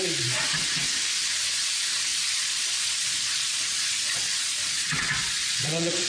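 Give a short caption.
Tinned salmon and vegetables frying in an oiled pan over a gas flame, a steady hiss of sizzling as a spatula stirs and tosses them.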